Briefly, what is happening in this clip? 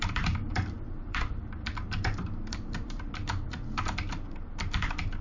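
Typing on a computer keyboard: a run of quick, irregular keystroke clicks, with a low steady hum underneath.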